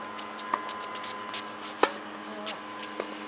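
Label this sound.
tennis racket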